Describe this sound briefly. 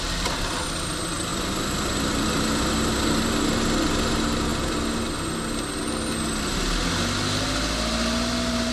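Car's engine and tyre-on-road noise heard from inside the cabin while driving, a steady rumble.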